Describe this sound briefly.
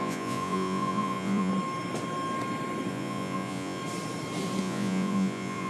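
Steady mechanical noise.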